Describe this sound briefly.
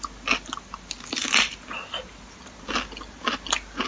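Close-up mouth sounds of a person biting and chewing food.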